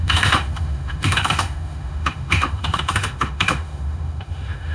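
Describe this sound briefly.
Typing on a computer keyboard: runs of quick key clicks broken by short pauses, over a low steady hum.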